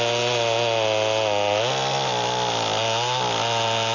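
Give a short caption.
Holzfforma G255 45cc two-stroke chainsaw, a Stihl MS250 clone, at full throttle cutting through a log.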